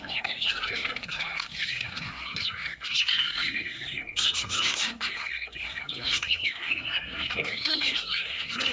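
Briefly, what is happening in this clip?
Budgerigars chattering and warbling without a break, dotted with many short, sharp chirps and squawks.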